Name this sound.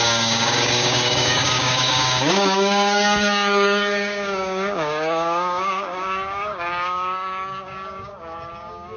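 motorcycle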